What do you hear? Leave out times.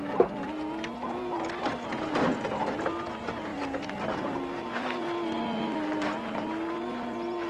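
Electric wheelchair motor whining as it drives, its pitch wavering up and down with the speed, with small clicks and knocks over it.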